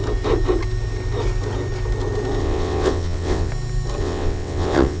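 Axial SCX10 III Gladiator RC crawler driving slowly on sandstone: a faint steady whine from its motor under small scattered clicks and scrapes of tyres and chassis on rock, with a sharper knock about five seconds in.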